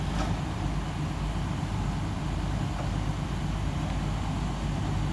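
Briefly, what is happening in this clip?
Engine of heavy construction equipment running steadily with a low hum.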